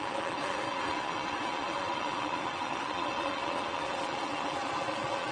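Harrison 140 centre lathe running at speed, a steady whine of several tones from its geared headstock, while a 45-degree carbide tool cuts a chamfer on a steel impact socket, throwing off chips near the end.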